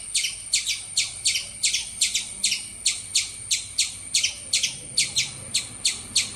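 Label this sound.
squirrel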